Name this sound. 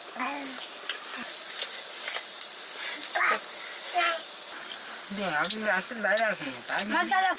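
sizzling food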